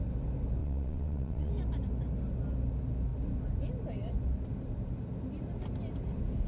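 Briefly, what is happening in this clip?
Steady low road and engine rumble inside a moving car's cabin at expressway speed, with indistinct voices talking over it for much of the time.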